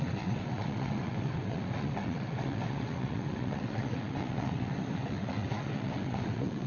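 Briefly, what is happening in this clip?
Long freight train of open-top gondola wagons rolling past, its steel wheels clattering steadily over the rail joints in a dense, continuous rumble.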